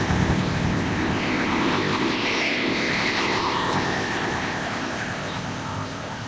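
Road traffic noise: a passing vehicle swells up in the middle and slowly fades away.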